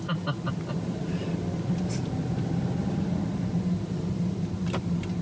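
Steady low hum of a car's engine and tyres heard inside the cabin while driving slowly. Just after the start, a quick run of four or five short, sharp clicks, and one faint click about four and a half seconds in.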